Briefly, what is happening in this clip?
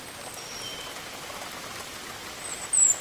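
Birds chirping faintly.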